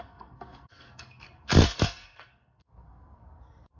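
Small metal clicks and knocks as the steel steering shaft, gear and quadrant are handled and fitted together, with two louder sharp clanks a quarter-second apart about two seconds in.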